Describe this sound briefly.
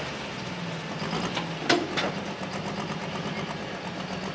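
Turbocharged diesel engines of pro stock pulling tractors running at low throttle at the sled.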